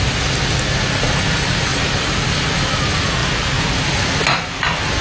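Steady background hiss from the studio kitchen, broken about four and a half seconds in by two sharp clicks from kitchen utensils, a third of a second apart.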